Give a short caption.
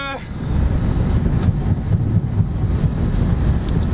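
Steady tyre and road noise from a Mercedes-Benz car driving at motorway speed on a wet road, heard from inside the cabin.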